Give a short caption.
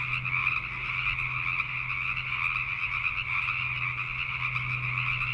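Dense chorus of many Pacific tree frogs calling over one another in a continuous mass of overlapping croaks. A steady low hum runs faintly underneath.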